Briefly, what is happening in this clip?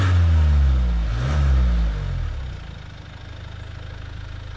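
A 2020 Kia Sorento's 2.2-litre turbo-diesel four-cylinder idles just after starting.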